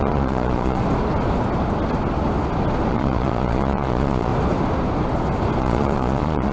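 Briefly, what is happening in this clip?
Steady road and engine noise of a vehicle cruising at highway speed, heard from inside the cab through a dash-cam microphone. The rumble stays level throughout, with no distinct events.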